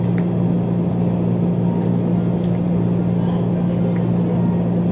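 Steady low electrical hum from running appliances such as refrigerators or air conditioning, with a few faint light clicks of chopsticks against a rice bowl.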